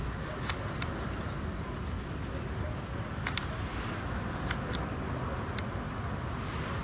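Steady low rumble of open-field outdoor background, with a few sharp light clicks scattered through it, the loudest about three seconds in, and a couple of faint high chirps.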